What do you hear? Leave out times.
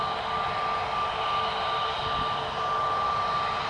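Jet engines of an SAS Airbus A320neo-family airliner taxiing at low thrust: a steady whine with two held tones over a rushing hiss.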